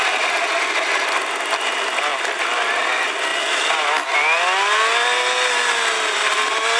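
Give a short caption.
Air-cooled two-cylinder engine of a 1969 Fiat 500 running on the move, heard from inside the cabin.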